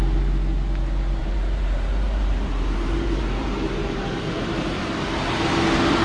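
An Infiniti G35 sedan's V6 engine idling steadily, a low even rumble with a steady hum over it.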